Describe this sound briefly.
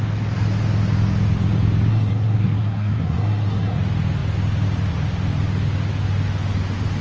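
Steady rush of water pouring below the dam.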